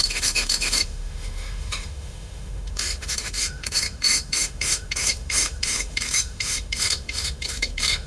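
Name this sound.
knife scraping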